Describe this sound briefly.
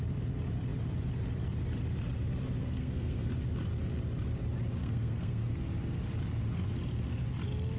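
Lifted off-road truck's engine running steadily at low revs while rock crawling.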